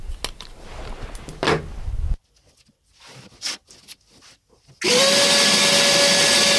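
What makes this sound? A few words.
table saw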